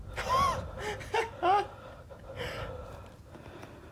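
A man's short, high-pitched gasps, four in quick succession in the first two seconds, each rising and falling in pitch.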